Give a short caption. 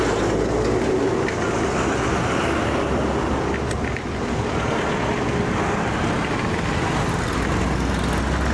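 Steady road traffic noise around a scooter in town.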